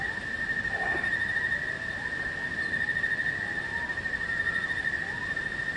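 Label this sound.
insects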